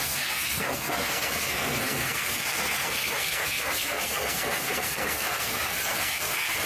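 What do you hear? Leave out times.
High-pressure washer lance spraying hot water onto a truck's dual wheel rim and tyre: a steady hiss from the jet, with a fluttering spatter as the spray strikes the metal and rubber.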